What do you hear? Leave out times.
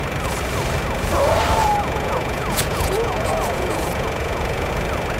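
A faint siren wailing over quiet steady hiss, with a few small sharp clicks.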